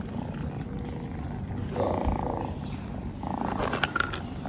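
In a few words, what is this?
cat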